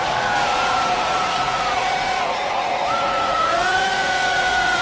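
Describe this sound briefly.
A large crowd cheering and shouting.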